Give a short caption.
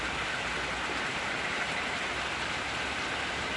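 Steady rain falling, with a faint steady high tone underneath.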